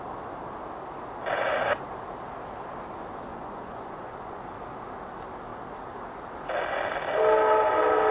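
CSX diesel freight locomotive approaching and sounding its multi-note air horn: a short blast about one and a half seconds in, then a long, louder blast starting near the end, over the steady rumble of the train.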